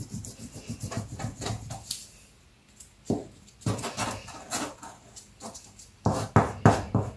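Purple glue stick rubbed back and forth over paper in quick repeated strokes, faint, with a short lull about two and a half seconds in and stronger strokes near the end.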